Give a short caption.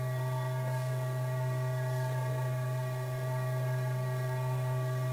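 Steady electrical mains hum in an old film soundtrack: a strong low drone with several fainter steady tones above it, broken only by a few faint clicks.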